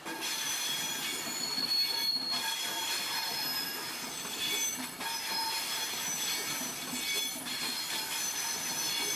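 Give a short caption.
Class 390 Pendolino eleven-car electric train pulling out and running past, its wheels squealing on the rails with shifting high-pitched tones over a rolling rumble.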